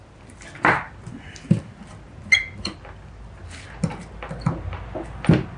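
Screwdriver working the non-return valve loose from a Dellorto DHLA carburetor's accelerator-pump cover housing: a string of irregular small metal clicks and knocks, one with a short ring, stopping shortly before the end.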